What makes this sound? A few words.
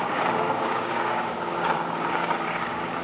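engine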